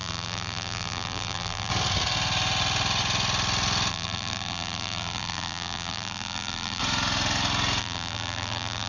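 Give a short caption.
1942 AJS 16M (Matchless G3L) 350cc single-cylinder engine running steadily at idle on a newly fitted carburettor.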